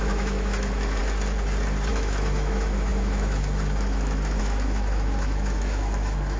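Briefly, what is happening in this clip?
Four-cylinder diesel engine of a Hamm DV8.42 tandem roller running steadily as the roller drives, a deep low drone.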